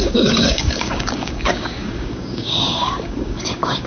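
A yellow Labrador retriever chewing a bite of sausage patty taken from the hand: a quick run of quiet wet mouth clicks in the first second, then a short soft breathy sound about three seconds in.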